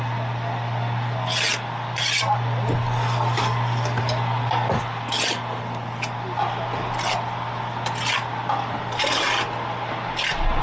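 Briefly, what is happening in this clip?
Bricklayer's steel trowel scraping and knocking on bricks and mortar while laying a raking course up a gable.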